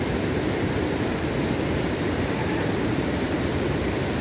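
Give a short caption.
Shallow, fast-flowing floodwater rushing steadily over a stream bed, a constant churning noise.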